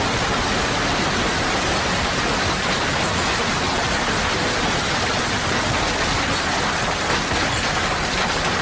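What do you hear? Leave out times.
Heavy hailstorm: hail and rain pelting down in a dense, steady rush of noise.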